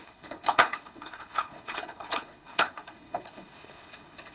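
A run of irregular sharp clicks and knocks, about ten of them in three seconds, the loudest near the start and about two thirds of the way in: the small oscilloscope kit and its screwed-on chassis being handled and set against the table during final assembly.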